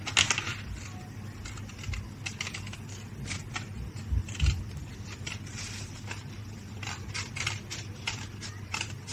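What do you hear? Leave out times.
Small red-handled scissors snipping through thick drawing paper, a long run of short, irregular snips as the blades work around a curved outline.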